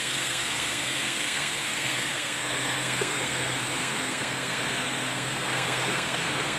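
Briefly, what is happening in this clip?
Vibratory bowl finishing machine running: a steady hum with a dense hiss over it, holding level throughout.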